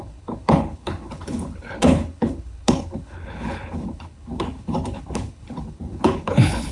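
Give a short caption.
Screwdriver turning out the mounting screws of a wall light switch: scattered small metal clicks, scrapes and rubbing against the switch and box.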